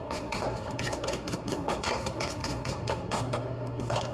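A metal table knife scraping and clicking against the inside and rim of a tin can, a run of quick irregular clicks, as thick sweetened condensed milk is scraped out into a saucepan.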